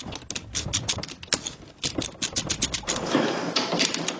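Socket ratchet clicking in quick runs as a bolt on the handbrake lever mechanism is worked loose, followed by a softer scraping stretch.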